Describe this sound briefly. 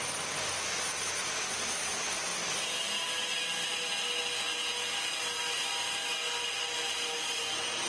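High-speed electric spindle of a CNC router running free without cutting: a loud, steady, high-pitched whine.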